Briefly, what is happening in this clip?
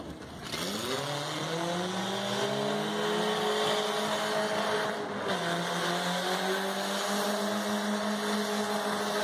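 Car engine revving up and down again and again during a burnout as its rear tyres spin and squeal on concrete.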